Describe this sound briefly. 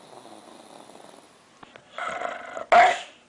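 Black pug snoring.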